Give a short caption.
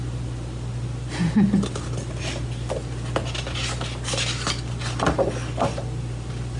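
Paper pages of a picture book being handled and turned.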